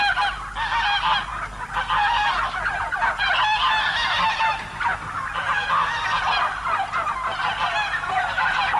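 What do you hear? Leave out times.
A crowd of birds honking and squawking, many calls overlapping.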